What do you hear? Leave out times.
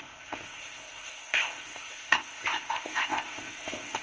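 Ginger and spices sizzling in hot ghee in a steel pan, with a steel spoon scraping and knocking against the pan in irregular strokes.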